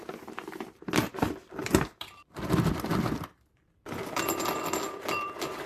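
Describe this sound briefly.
Plastic snack bags crinkling and rustling as hands handle them and tear them open, in bursts with a couple of brief pauses.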